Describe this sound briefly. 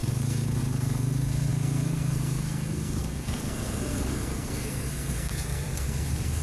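A motor vehicle's engine running close by.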